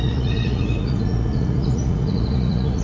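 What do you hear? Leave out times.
Series of short, high chirping bird calls, repeated several times, over a steady low hum.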